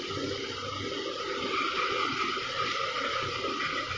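Boiled potatoes and spring onions simmering in a little water in a non-stick pan and being stirred with a wooden spatula, over a steady hiss.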